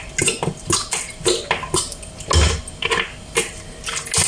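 Light clicks and knocks of a bottle being handled as a dark sauce is poured into a bowl of milky marinade, with one louder thump about two and a half seconds in.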